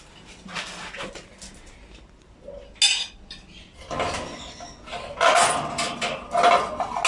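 A metal spoon scraping and clinking against a ceramic plate while scooping crumbly bird food, in scattered taps that grow louder and more frequent over the last half.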